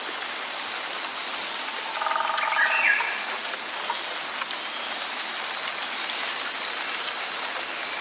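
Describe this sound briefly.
Steady rain falling on forest foliage.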